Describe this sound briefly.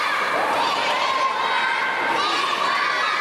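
Young girls shouting a cheer chant together, loud and continuous, with a crowd cheering along.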